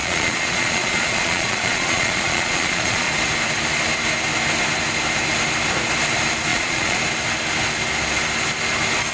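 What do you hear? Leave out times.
Large vertical band saw running steadily as it rips a durian log lengthwise into boards: a loud, continuous mechanical noise with a steady high tone.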